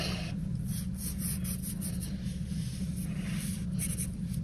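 Pencil scratching on paper as hills are sketched in with quick strokes, faint over a steady low hum.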